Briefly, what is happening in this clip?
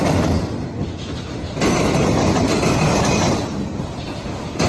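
Empty auto rack freight cars rolling past, their wheels rumbling and clacking on the rails and the empty rack bodies rattling.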